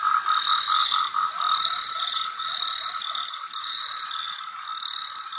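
Nature recording of a frog and insect chorus: a fast pulsing trill under a higher chirp repeated about once a second, slowly fading out.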